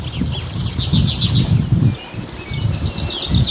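Small birds singing in rapid, high trills, over uneven low rumbling on the microphone.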